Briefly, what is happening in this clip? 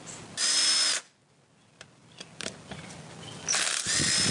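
Cordless drill with an 8 mm socket on an extension spinning bolts out of a scooter's belt-drive cover.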